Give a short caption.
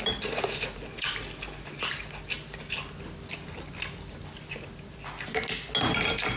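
Cooked abalone being pried from its shell by hand: a series of sharp clicks and scrapes of shell and hard seafood against the plate.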